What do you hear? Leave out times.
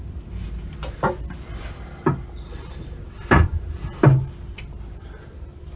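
Heavy metal lathe parts being handled and set down on the lathe bed: five separate sharp knocks.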